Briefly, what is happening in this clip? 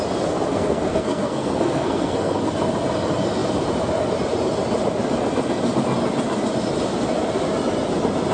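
Freight train cars rolling past at steady speed: a continuous rumble and clatter of steel wheels on the rails, holding an even level throughout.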